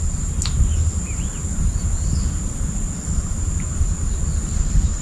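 Outdoor ambience: a steady, high-pitched insect trill, with a couple of faint bird chirps and a single click about half a second in.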